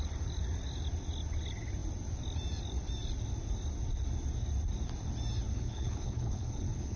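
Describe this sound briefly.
Outdoor ambience of insects chirping steadily in a continuous chorus over a low rumble.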